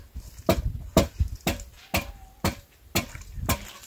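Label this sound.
tapping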